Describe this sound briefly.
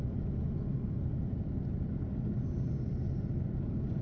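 Airliner cabin noise on approach: a steady, loud low rumble of the jet engines and airflow, heard inside the cabin.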